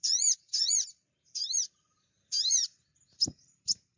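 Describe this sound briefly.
Female olive-backed sunbird calling to males.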